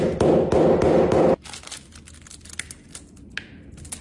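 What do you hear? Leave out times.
Small clicks and taps of tweezers and plastic makeup compacts being handled.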